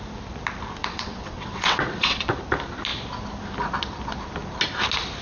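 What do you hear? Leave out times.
Scissors snipping through a thin crepe on parchment paper, cutting it into wedges: a string of short, sharp, irregular snips and clicks, a few drawn out into brief rasping cuts.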